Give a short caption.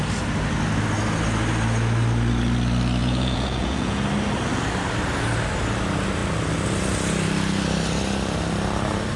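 Vehicle engine running while driving at low street speed, its pitch rising and falling several times as it speeds up and eases off, over steady road and wind noise.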